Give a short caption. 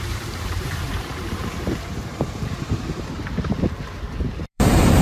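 Steady rush of rain and a swollen river with scattered light ticks.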